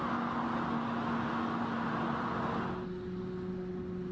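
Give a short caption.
Large farm machinery running steadily.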